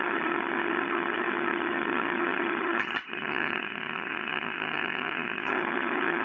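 Loud, steady receiver hiss from a ham transceiver's speaker (ICOM IC-746 Pro) tuned to a frequency with no signal on it. It switches on abruptly, cuts out for a moment about three seconds in, and stops abruptly near the end.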